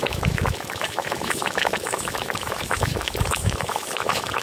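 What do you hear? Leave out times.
Chicken curry gravy boiling in a wide pan, bubbling steadily with a dense run of small pops.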